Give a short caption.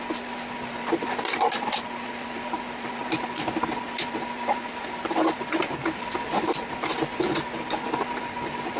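Wooden jigsaw puzzle pieces clicking and tapping on a table as they are picked up and fitted, in irregular light clicks.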